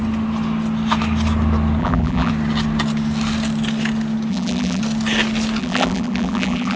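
Light handling noises, small scattered clicks, taps and rustles, as a LiPo battery and the canopy are test-fitted into an RC jet's fuselage, over a steady low hum.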